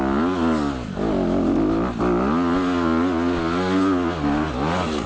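Honda dirt bike engine revving hard under load up a steep hill climb, its pitch rising and falling about twice a second with the throttle, dropping near the end.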